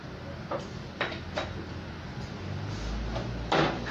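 A few light clunks, then one loud sharp knock near the end, from handling the heavy stone mortar (batu lesung) used as a weight on the rice pot's aluminium lid. A low steady hum starts about three seconds in.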